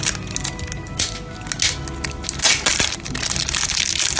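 Thin clear plastic bag crinkling and rustling as fingers pull it open off an earbuds charging case, with irregular crackles and a louder rustle about two and a half seconds in.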